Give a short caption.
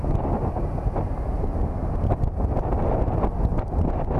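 Wind buffeting the microphone of a camera mounted on the outside of a moving 2004 Chevrolet Monte Carlo, over a low engine and road rumble.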